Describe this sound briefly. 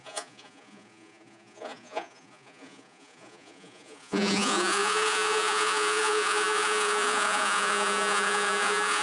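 A few faint clicks.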